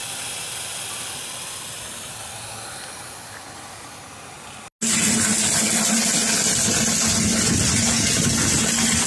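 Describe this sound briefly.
Water from a newly installed deep-well pump pouring out of a pipe into a metal tank, a loud steady splashing rush over a steady low hum.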